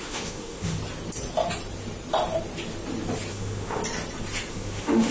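A few faint scattered ticks and clicks over a low steady hum, from a steel pot of milk and water heating on a gas burner on high flame.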